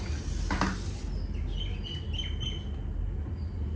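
A bird chirping a quick string of short, high notes, over a steady low hum. A single short knock sounds just before the chirps, under a second in.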